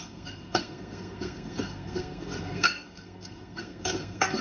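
A metal spoon stirring carom seeds (ajwain) dry-roasting in a stainless steel kadhai. The seeds rattle and the spoon scrapes, with several sharp clinks of spoon against pan: one right at the start, one under a second in, one near the three-second mark and a few near the end.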